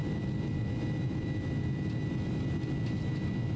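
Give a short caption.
Boeing 767-300 jet engines at takeoff power, heard from inside the cabin.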